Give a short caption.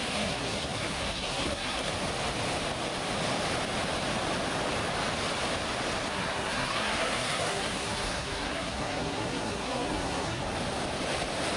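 Ocean surf breaking and washing in as a steady rush, with wind blowing across the microphone.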